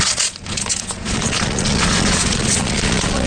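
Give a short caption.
Crinkling and rustling of the avalanche airbag pack's fabric and folded airbag as hands press it into the compartment and work the zipper, with many small clicks throughout.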